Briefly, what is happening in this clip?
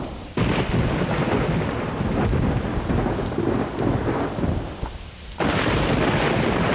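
Thunder during a night storm, in three spliced pieces.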